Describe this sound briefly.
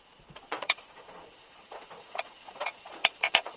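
Irregular clicks, taps and clinks of a glass instant-coffee jar, its metal lid and a ceramic mug being handled, as the jar is opened and coffee is tipped into the mug. Underneath is a soft steady hiss of rain, with scattered drops from the trees striking the car roof.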